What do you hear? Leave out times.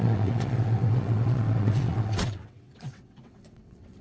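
Combine harvester engine running steadily at idle, loud and close.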